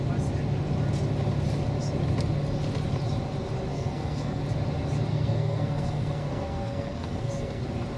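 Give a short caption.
Inside a bus travelling at motorway speed: a steady low drone of engine and tyre noise.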